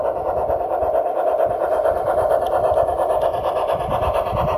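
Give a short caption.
Garden-railway model Climax geared locomotive running along the track: a steady whirring whine from its electric motor and geared drive.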